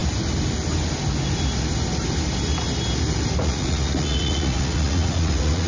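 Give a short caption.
Shredded cabbage and carrots sizzling and frying on a large flat iron tawa, a steady hiss.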